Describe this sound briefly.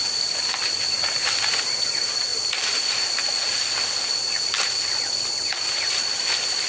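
Dry corn leaves and stalks rustling, with scattered crisp snaps as ears of corn are broken off the plants by hand. Under it runs a steady high-pitched hum.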